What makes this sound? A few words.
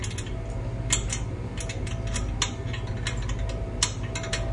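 wrench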